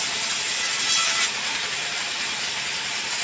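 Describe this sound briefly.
Vertical band saw resawing mahogany slabs.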